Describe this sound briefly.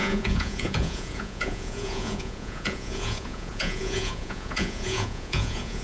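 Ceramic stones of a Wicked Edge guided sharpener stroking along the edge of a carbon steel Sabatier slicer: a faint, repeated rasping scrape with light clicks between strokes.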